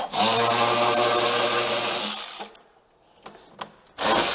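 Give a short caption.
Cordless electric ratchet motor whirring in three runs, a long one, a short one and another long one, as it backs out Torx fasteners holding a snowmobile front bumper.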